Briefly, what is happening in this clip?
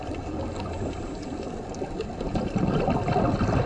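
Scuba diver's regulator breathing underwater.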